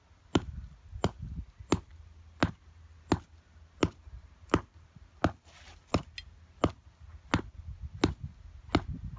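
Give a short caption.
Hand tool chopping into the roots of a juniper stump.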